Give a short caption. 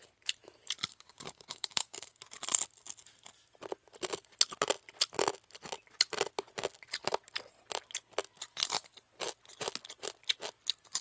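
A person chewing mouthfuls of rice and fish head curry, with wet mouth clicks and crunching.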